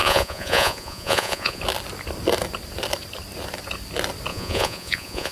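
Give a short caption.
Close-up mouth sounds of eating.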